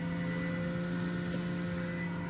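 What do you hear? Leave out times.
A Baldor 1 HP three-phase fan motor running on a VFD, turning a direct-drive fan wheel, with a loud whirring noise of many wavering, warbling tones. This is the noise of worn, failing motor bearings.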